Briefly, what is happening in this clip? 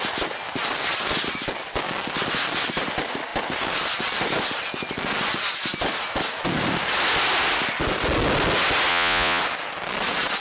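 A daylight fireworks battery firing smoke and crackling comets in rapid succession: dense crackling and popping.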